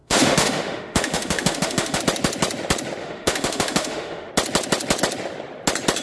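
CETME L rifle, a semi-automatic 5.56 mm roller-delayed blowback rifle, fired rapidly: a couple of shots a little under half a second in, then four fast strings of shots, several a second, with brief pauses between strings.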